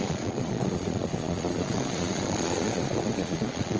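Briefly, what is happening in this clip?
Steady roar of sea surf washing onto a sandy beach, mixed with wind rumbling on the microphone, swelling and easing a little.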